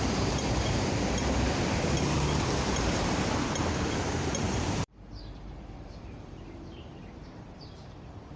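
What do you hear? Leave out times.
Road traffic with buses driving past, a loud steady rush of engine and tyre noise.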